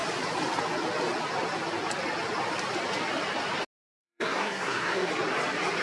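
Steady outdoor background noise, an even hiss with no clear calls or tones, cut off to silence for about half a second around four seconds in.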